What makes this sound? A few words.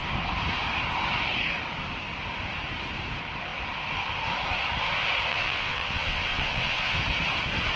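jet engine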